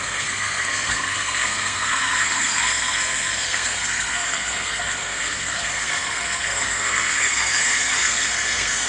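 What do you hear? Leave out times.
Steady, even rushing noise, like running water, unchanged throughout and loud.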